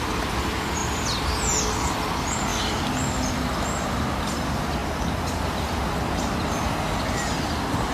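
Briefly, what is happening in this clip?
Street ambience: a steady low rumble of traffic with small birds chirping now and then.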